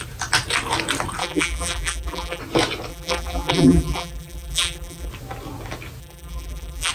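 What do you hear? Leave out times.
Close-miked chewing.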